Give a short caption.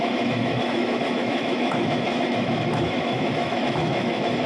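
Metal lathe running steadily, spinning a welded propeller shaft with its universal-joint yoke clamped in the four-jaw chuck: an even machine drone.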